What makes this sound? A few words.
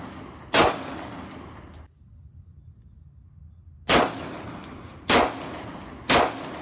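pistol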